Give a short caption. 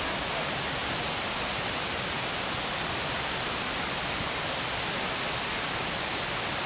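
Steady, unbroken rush of falling water from several waterfall streams pouring down a rock wall.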